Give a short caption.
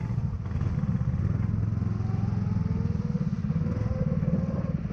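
Go-kart engine running steadily.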